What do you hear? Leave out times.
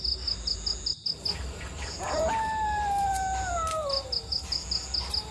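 Crickets chirping in quick pulsing trains.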